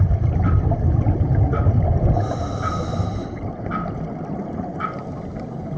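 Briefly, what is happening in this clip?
Underwater recording of a scuba diver breathing through a regulator.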